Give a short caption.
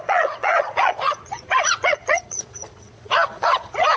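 Pembroke Welsh Corgi barking while herding sheep.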